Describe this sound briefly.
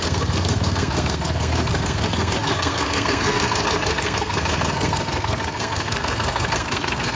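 Sugarcane juice crushing machine running steadily, its motor giving a fast, even mechanical beat while cane is fed through the rollers.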